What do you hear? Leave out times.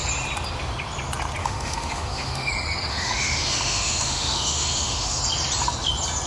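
Small woodland birds singing and chirping.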